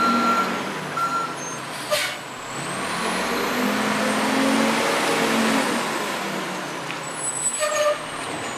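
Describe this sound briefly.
Garbage truck manoeuvring.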